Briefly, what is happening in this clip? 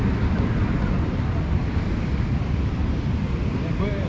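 Steady low outdoor rumble.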